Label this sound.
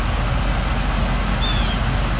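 bird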